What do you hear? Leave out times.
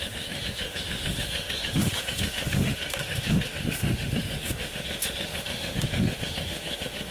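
A steady, finely pulsing engine drone runs throughout.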